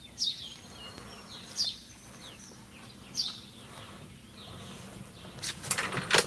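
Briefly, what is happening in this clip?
A heavy plastic fishing kayak being slid and tipped down off a pickup's roof rack, with scattered knocks and scrapes of the hull on the rack.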